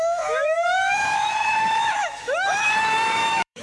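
Riders screaming as their raft goes down a water slide: a long rising yell, then after a short break a second one that cuts off suddenly just before the end.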